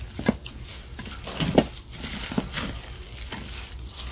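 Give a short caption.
Metal spoons mixing bibimbap in a plastic bowl: irregular clicks and scrapes of the spoons against the bowl and the soft squish of the rice and vegetables.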